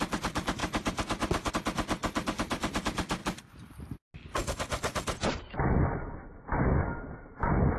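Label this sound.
machine gun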